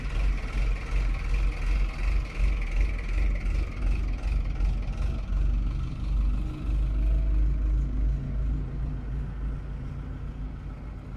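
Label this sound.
truck engine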